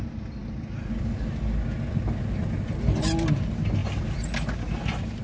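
A car's engine and tyre rumble heard from inside the cabin as it drives slowly, steady and low, with a few light clicks and a brief voice about three seconds in.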